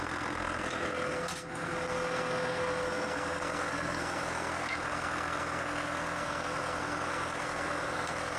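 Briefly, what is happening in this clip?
Engine of a truck-mounted Cabletool 22W drill rig running steadily.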